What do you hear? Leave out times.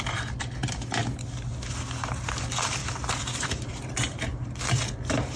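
US dollar bills rustling and crinkling as they are flicked through and counted by hand, in short, irregular paper snaps.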